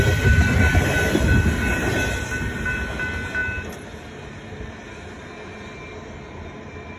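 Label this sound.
freight train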